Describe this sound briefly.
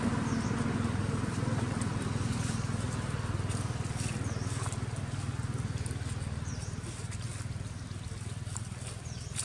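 Outdoor ambience: a low steady rumble that slowly fades.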